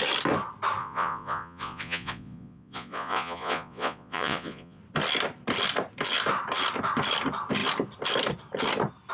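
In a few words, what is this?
ratchet wrench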